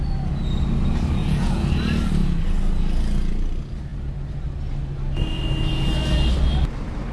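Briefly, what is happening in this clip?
Steady engine hum and road noise of a car driving along a busy road, heard from inside the vehicle, with traffic passing.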